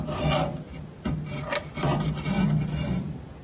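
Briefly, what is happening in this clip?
A metal parts basket of soaked carburetor parts is worked and lifted out of a gallon can of Berryman carburetor cleaner: scraping, rubbing and a few knocks of metal against the can.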